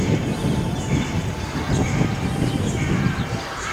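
Birds calling, short high calls repeating about twice a second, over a steady low rumbling background.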